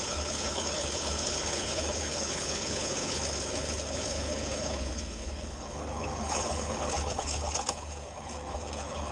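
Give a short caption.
Kubota B2601 compact tractor's three-cylinder diesel engine running steadily under load while the front-mounted snowblower throws snow.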